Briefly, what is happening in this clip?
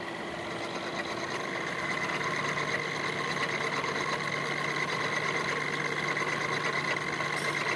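Gear-cutting machine tool running steadily, a hum with a high steady whine.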